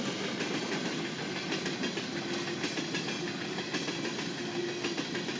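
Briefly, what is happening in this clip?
Loaded covered hopper cars of a freight train rolling past, their steel wheels running steadily over the rails.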